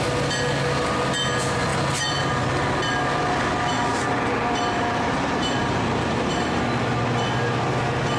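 A Metra commuter train passing close by: the diesel locomotive goes past first, then the stainless-steel bilevel coaches roll by in a steady, loud rumble. There are two sharp clicks about one and a half seconds in.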